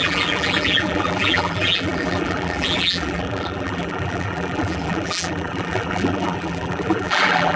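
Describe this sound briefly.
Budgerigars chirping.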